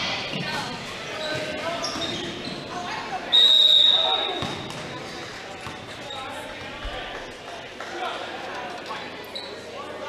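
A referee's whistle blown once, a single sharp, high blast about three and a half seconds in, the loudest sound, stopping play in a basketball game. Around it a basketball bounces on the gym floor among crowd voices.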